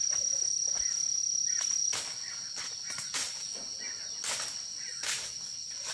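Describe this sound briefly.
Insects chirring in a steady high-pitched drone.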